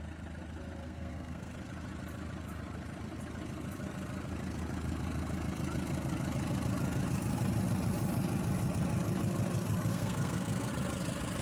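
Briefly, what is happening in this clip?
Indonesian KAI diesel-electric locomotive passing close by with its train.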